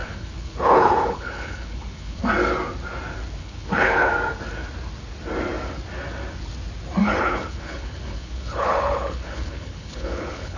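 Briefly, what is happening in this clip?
A man's faint, hard breathing during repeated couch dips.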